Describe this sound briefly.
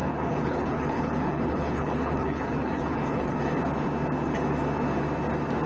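Steady cabin noise of an Airbus A320-214 in flight at altitude, heard from a window seat beside the wing: the drone of its CFM56 engines and the rush of airflow, with a constant low hum and a few faint steady tones over an even roar.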